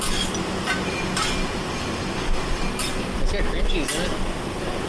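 Several sharp clinks of metal utensils against plates and the steel griddle, over a low steady hum and faint voices.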